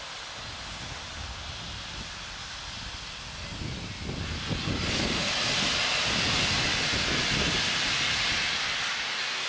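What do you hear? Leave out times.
BR Standard Class 4MT 2-6-0 steam locomotive pulling away slowly with its cylinder drain cocks open.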